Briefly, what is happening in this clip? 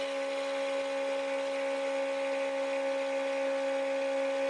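Milling machine cutting along the edge of a clamped metal plate.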